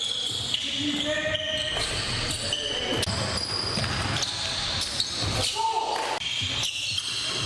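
Live basketball game in an echoing gym: a basketball being dribbled on the hardwood floor, short high-pitched sneaker squeaks, and players' indistinct voices.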